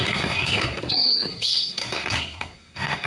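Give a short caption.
Plastic bird drinkers and feeder cups clicking and clattering against each other as they are handled in a plastic basket, with a few short bird chirps.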